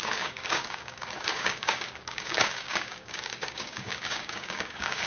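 Crinkling and crackling of a plastic-wrapped bundle of small bags of diamond painting drills being handled and unwrapped by hand, with a run of irregular small crackles.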